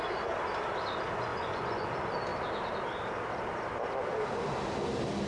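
Jet airliner engines running at a distance, a steady rumble slowly fading.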